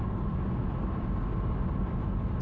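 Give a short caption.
Steady road noise inside a car cruising at motorway speed: a constant low rumble of tyres and engine heard through the cabin.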